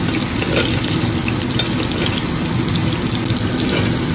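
Picanha steak sizzling in butter in a cast-iron skillet: a steady hiss dotted with small crackling pops.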